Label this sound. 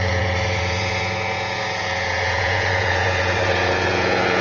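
paramotor engine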